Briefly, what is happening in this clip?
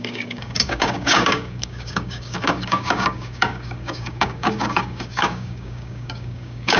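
Screwdriver turning out the screws of an oscilloscope's metal fan mounting and the fan assembly being handled and lifted out: irregular small metallic clicks, scrapes and clinks, with a few louder knocks.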